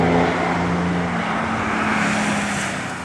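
Rally car passing at speed, its engine note dropping slightly in pitch about halfway through as tyre and wind noise build. The sound cuts off suddenly near the end.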